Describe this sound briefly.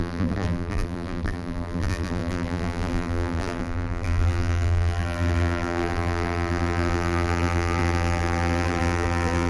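Kobelco hydraulic excavator's diesel engine running steadily while the bucket digs through earth and stones, with scattered knocks of rock against steel.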